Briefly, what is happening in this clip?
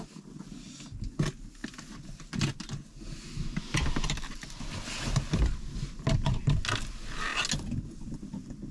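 Knocks, clunks and shuffling of someone climbing into a small camper and moving about its cabin, handling the entrance floor board and the seats.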